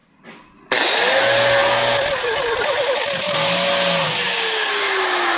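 Angle grinder with a flap disc grinding mill scale and rust off steel down to bare metal: a steady hiss of abrasive on metal over the motor's whine. It starts about half a second in, the whine wobbles midway and sinks lower near the end, then it cuts off suddenly.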